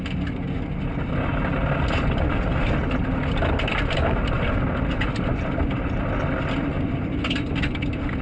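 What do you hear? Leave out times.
Cabin noise of a Subaru WRX rally car on the move, driven with busted rear suspension: a steady engine and road rumble with scattered knocks and rattles from the car.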